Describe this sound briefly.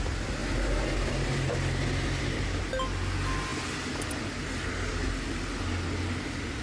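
Wet city street ambience: car traffic passing on rain-soaked roads, a steady hiss over a low rumble that swells and fades, with a few small clicks.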